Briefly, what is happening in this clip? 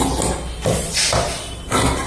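Large tailor's scissors cutting through blouse fabric on a table.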